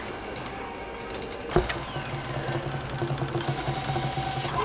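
Claw machine mechanism running: a sharp knock about two seconds in, then a steady motor hum as the claw moves, which stops near the end.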